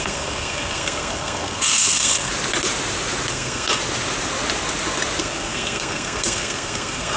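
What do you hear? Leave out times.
A pot of fish soup boiling, with a metal ladle clinking against the pot many times as tamarind water is ladled in and stirred.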